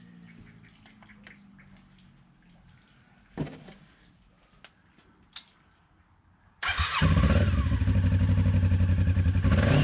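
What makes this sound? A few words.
motorcycle engine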